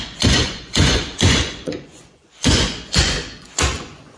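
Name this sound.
hammer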